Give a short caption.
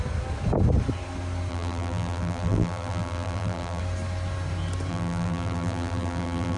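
Peugeot 207 CC's electric folding hard-top closing.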